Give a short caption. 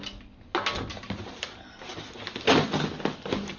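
Shipping packaging being handled and torn open: the paper and plastic of a mailer envelope rustling and crackling.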